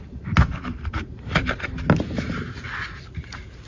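Plastic flashlight housing being pried open with a plastic pry tool: a sharp snap of a releasing clip about half a second in, then a few smaller clicks and light scraping of plastic on plastic.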